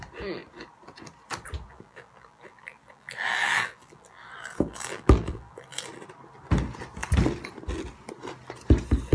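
Chewing and crunching of hot Cheetos-type snack chips close to the microphone. About three and a half seconds in there is a breathy hiss of air, and in the second half a run of irregular crunches and knocks.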